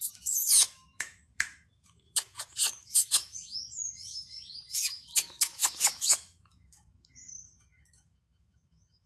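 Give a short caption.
A Paroaria cardinal singing: several bouts of fast, high, sliding notes with sharp clicks mixed in, separated by short pauses.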